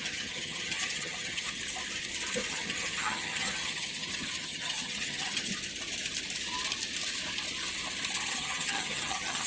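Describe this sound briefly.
Belt-driven rag-shredding machine running, tearing old cloth into stuffing for mattresses and quilts: a steady rushing hiss, with a few faint short chirps scattered through it.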